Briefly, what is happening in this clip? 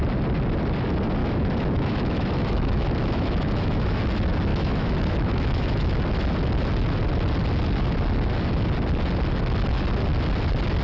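Steady, loud rushing of a car driving at speed on a highway: wind and road noise heavy on the microphone, with no clear engine note.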